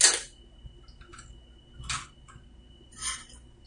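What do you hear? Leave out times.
Sharp metallic clinks and small knocks of a chrome flushometer flush tube and its coupling nuts as the tube is worked loose and pulled off the toilet spud.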